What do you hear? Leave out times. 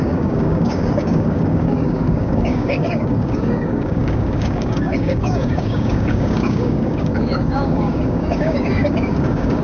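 Engine and road noise of a moving passenger vehicle heard from inside by an open window: a steady low rumble and drone with rushing air, holding an even level throughout.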